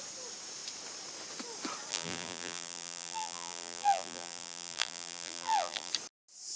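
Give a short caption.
A baby macaque gives short squeaks that fall in pitch, about eight of them with a few clicks among them.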